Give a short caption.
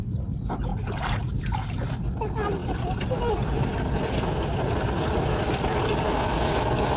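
Water being poured from a plastic jerry can into a diesel pump-set engine.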